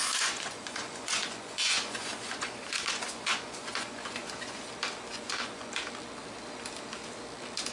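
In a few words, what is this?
cable handling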